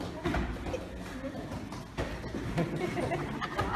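Taekwondo sparring: a few sharp thuds from kicks striking padded chest protectors and feet landing on foam mats, the strongest about half a second and two seconds in, over indistinct voices.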